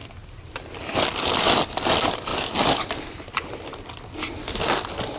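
Plastic crinkling and clicking as hands work a small plastic clip and the plastic sensor on the washing machine's motor stator loose, with a couple of sharp clicks about a second and a half to two seconds in.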